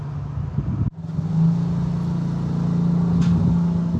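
A steady low motor hum. It cuts off abruptly about half a second in and comes back louder.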